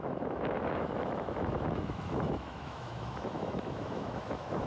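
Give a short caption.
Keio Line electric train running across a railway bridge: a loud, steady rumble of wheels on the bridge with a few short knocks, mixed with wind on the microphone.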